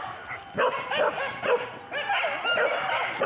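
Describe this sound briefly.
A pack of hunting dogs yelping and barking excitedly, many voices overlapping almost without pause.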